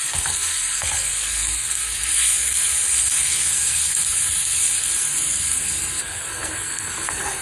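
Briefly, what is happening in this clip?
Flour-dusted chicken pieces sizzling in a frying pan while the pan juices bubble down toward a sauce. A spatula stirs them, scraping and tapping against the pan now and then.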